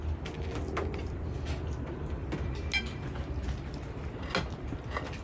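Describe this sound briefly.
Metal cutlery clinking against china plates while people eat.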